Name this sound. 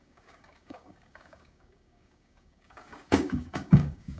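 footsteps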